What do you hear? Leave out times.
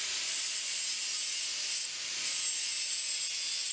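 Gas-shielded MIG welder arc welding steel hog-panel wire.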